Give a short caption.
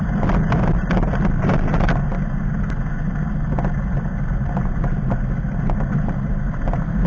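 An engine running steadily: a loud, constant low drone, with scattered light clicks and knocks over it.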